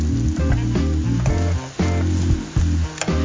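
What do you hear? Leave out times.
An egg omelette sizzling as it fries in a nonstick pan, with a silicone spatula scraping and pushing at its edges.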